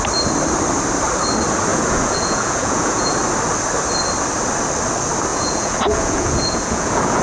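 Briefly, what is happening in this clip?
Steady, high-pitched buzz of insects in summer woodland.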